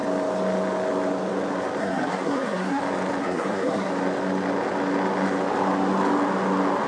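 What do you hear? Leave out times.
Lawn mower's small engine running steadily under mowing load.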